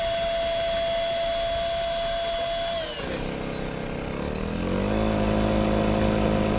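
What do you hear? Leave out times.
Outdoor Master Shark 3 rechargeable electric SUP pump running under load inflating a kayak floor chamber.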